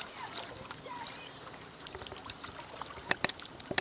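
Steady outdoor noise on a small boat: water moving and wind, with faint distant sounds. Two sharp knocks about three seconds in.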